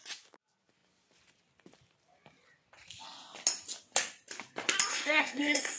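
Voices calling out near the end, after a few sharp knocks; a nearly quiet stretch of about two seconds comes in the first half.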